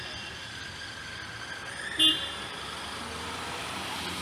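Road traffic on a rain-wet street: a steady rumble and tyre hiss of passing vehicles. A short vehicle horn toots once about two seconds in.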